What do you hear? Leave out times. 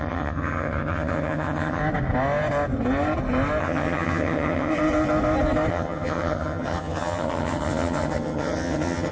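A 4x4 SUV's engine revving hard during a drift, its pitch climbing, holding high and dropping back several times, with tyres squealing as they spin and smoke on the track.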